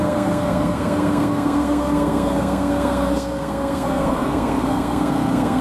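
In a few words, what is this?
truck engine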